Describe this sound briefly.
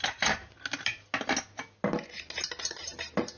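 KitchenAid stand mixer running with its wire whisk whipping heavy cream in the steel bowl.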